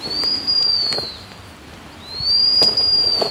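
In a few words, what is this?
dog whistle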